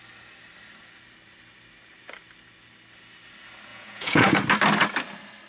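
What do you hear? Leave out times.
A low steady hum.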